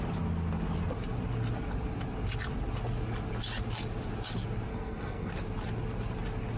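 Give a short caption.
Truck engine idling, heard from inside the cab as a steady low hum, with scattered clicks of a person chewing and biting into pizza.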